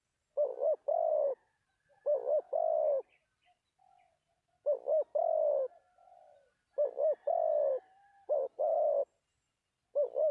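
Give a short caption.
Spotted dove (tekukur) cooing.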